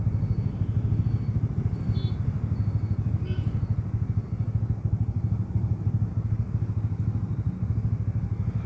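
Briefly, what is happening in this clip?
Motorcycle engine running at low speed and idling in slow traffic.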